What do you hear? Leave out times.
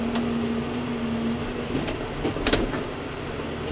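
Tractor engine running as the front loader lifts a full bucket of muck.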